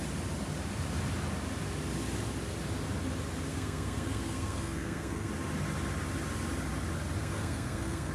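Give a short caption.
Sailing catamaran under way at sea: wind buffeting the microphone over the rush of the bow wave and wake along the hull, with a steady low hum underneath.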